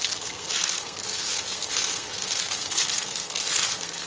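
Clear plastic disposable glove crinkling as a hand squeezes and kneads marinated pork pieces in a stainless steel bowl, working the seasoning into the meat in irregular rustles about twice a second.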